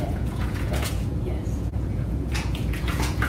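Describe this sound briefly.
A dog's feet tapping and padding irregularly as it steps slowly through PVC cavaletti poles on foam mats. A steady low hum runs underneath.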